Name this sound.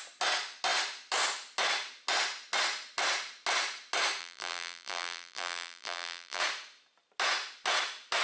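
hammer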